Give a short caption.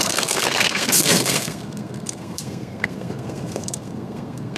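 Window tint film being peeled off a glass board and crumpled by hand: crinkling and crackling in short bursts.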